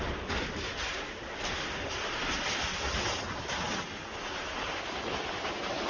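Hurricane wind and driving rain rushing in gusts, with wind buffeting the microphone, as the eyewall of a Category 3 hurricane arrives.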